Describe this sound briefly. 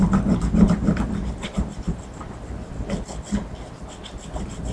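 Wax crayon held flat and rubbed quickly back and forth over paper laid on leaves: a scratchy, rasping rub of rapid strokes, coming in two spells.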